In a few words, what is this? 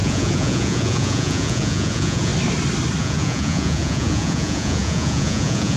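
ambient noise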